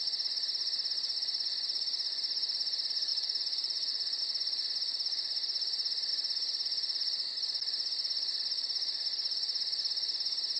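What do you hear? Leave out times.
A steady chorus of insects trilling at a high pitch, without a break, like crickets.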